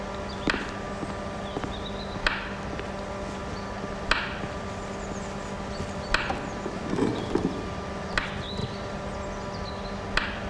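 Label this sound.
knocks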